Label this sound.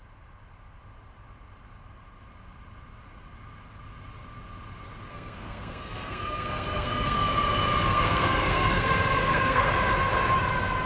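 freight train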